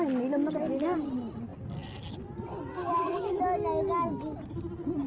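A woman's voice, then a herd of goats bleating, with several wavering calls overlapping from about two and a half seconds in.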